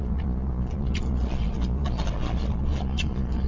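Steady low hum inside a parked car, with a few faint, sharp clicks.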